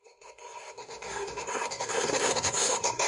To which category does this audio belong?
Sound effects > Objects / House appliances